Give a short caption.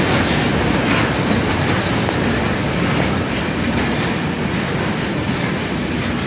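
Freight train's tank cars and covered hoppers rolling past, steel wheels clicking and clattering on the rails.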